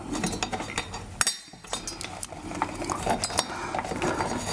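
Repeated light clicking and clinking from cables and small clips being handled against the metal arms of an articulating TV wall mount, with a brief pause about one and a half seconds in.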